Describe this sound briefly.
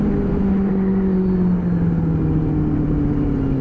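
Inline-four superbike engine pulling up through the gears and dropping back with downshifts. The pitch climbs and falls several times.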